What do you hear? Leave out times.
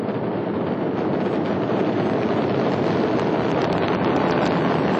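Exhaust noise of an Ariane 5 rocket's Vulcain main engine and two solid boosters during launch.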